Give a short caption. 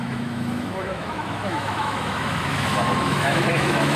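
A motor vehicle passing on the nearby road.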